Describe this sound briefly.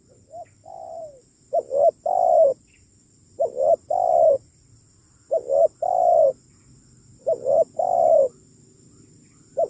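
Spotted dove cooing.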